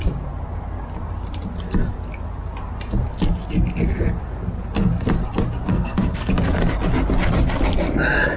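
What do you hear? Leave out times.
Fillet knife cutting along the backbone of a lingcod as it is filleted.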